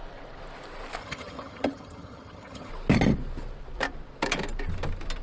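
Steady river current and wind noise with a handful of sharp knocks and splashes as a steelhead is netted beside an aluminum boat; the loudest knock comes a little past halfway, with a quick cluster of smaller ones after it.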